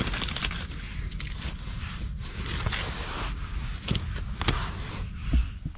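Dry birch bark and twigs rustling and crinkling as they are handled at close range, with irregular light scrapes and clicks, over a low steady rumble.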